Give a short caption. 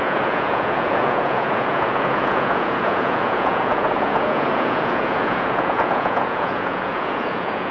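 City street traffic noise picked up by an old camcorder's built-in microphone.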